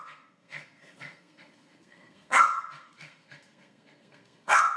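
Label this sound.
dog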